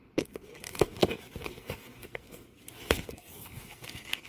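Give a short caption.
Paper wrapping and a cardboard mailing box being torn open and crinkled by hand.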